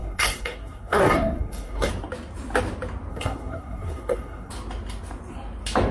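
Screws and small metal parts clicking and knocking as they are handled and fitted to a motor mounting plate, a few scattered taps with the loudest knock about a second in and another near the end.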